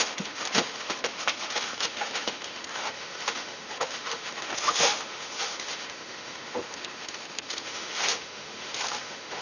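Kittens' paws digging and scrabbling in granular cat litter in a plastic litter box: irregular scratchy rustles and ticks of scattering granules, with a louder scrabble about four and a half seconds in.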